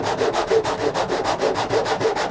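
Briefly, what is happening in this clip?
Freshly sharpened and set brass-backed hand saw cutting through a block of pine in a fast, even run of rasping strokes.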